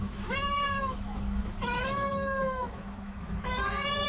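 A domestic cat meowing three times, drawn-out calls about a second and a half apart, the last one the longest.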